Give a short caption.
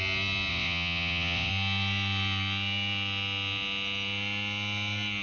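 Angle grinder with a flap disc running steadily while it trims away part of a golf cart's fender flare.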